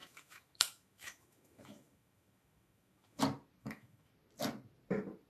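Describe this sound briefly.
Clear glitter slime being squeezed and kneaded by hand, giving irregular wet squelches and small clicking pops.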